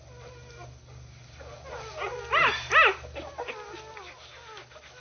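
Newborn Newfypoo puppies squeaking and crying in short, high, wavering squeals, with two louder rising-and-falling cries about two and a half and three seconds in.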